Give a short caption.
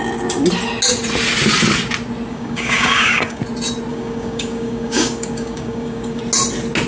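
Metal tablespoons clinking and scraping against a stainless steel mixing bowl while cookie dough is scooped out and dropped onto a baking sheet: a dozen or so sharp clinks.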